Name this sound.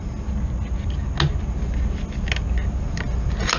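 rifle safety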